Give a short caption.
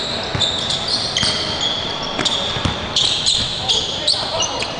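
Basketball dribbled on a hardwood gym floor, with many short, high sneaker squeaks as players cut and change direction.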